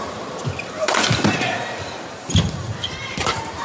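Badminton rally: a few sharp, separate racket hits on the shuttlecock, with a dull thud of a footfall in the middle and brief squeaks of court shoes on the floor near the end.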